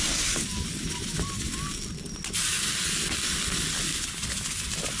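Butterflied, still-frozen steak sizzling on a hot grill grate over a wood fire, a steady hiss broken by a few sharp pops. The hiss swells again after a pop about two seconds in.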